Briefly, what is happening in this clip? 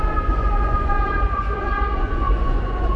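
Elevated subway train running on the overhead tracks.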